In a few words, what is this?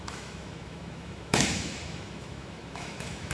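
body hitting mat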